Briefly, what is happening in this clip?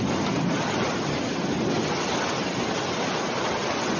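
Steady rain falling on the leaves of a forest canopy, an even hiss.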